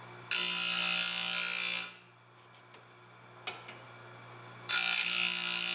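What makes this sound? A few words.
blade sharpener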